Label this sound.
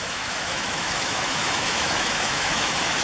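rain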